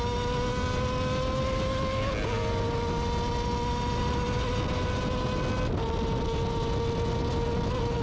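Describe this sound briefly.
Bored-up 300cc Kawasaki ZX25R inline-four engine running at very high revs under hard acceleration.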